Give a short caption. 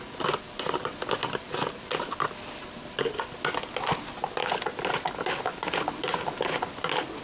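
Plastic model locomotive tender handled in a foam cradle: irregular small clicks and crunchy rubbing.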